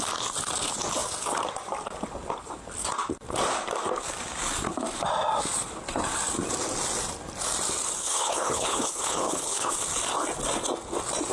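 Close-miked crinkling of a plastic water bottle and plastic food gloves, then crisp crunching bites and chewing of a whole raw red onion.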